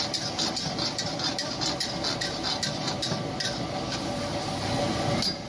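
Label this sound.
wok stirring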